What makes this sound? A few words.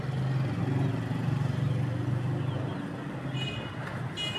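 engine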